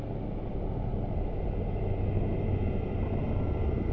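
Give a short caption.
Dark ambient drone.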